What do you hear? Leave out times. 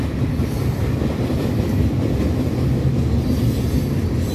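CSX mixed manifest freight train's cars rolling past: a steady rumble and clatter of steel wheels on rail.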